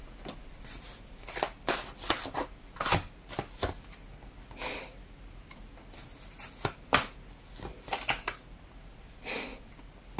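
Tarot cards being drawn from the deck and laid down on a table: faint, scattered light taps and brief slides of card stock, with quiet gaps between them.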